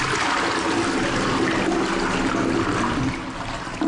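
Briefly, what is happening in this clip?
Two-piece toilet flushing.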